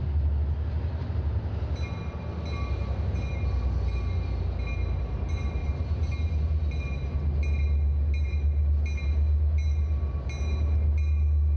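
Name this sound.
locomotive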